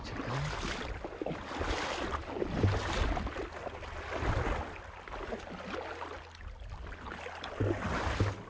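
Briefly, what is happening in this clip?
Wading steps through shallow river water in waders.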